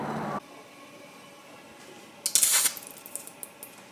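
About two and a half seconds in, a brief hiss as drops of water from a dropper land on a very hot steel frying pan and flash into steam, followed by a few faint crackles.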